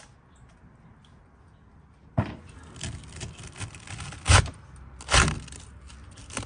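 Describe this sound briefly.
Cleaver chopping red cabbage on a wooden cutting board.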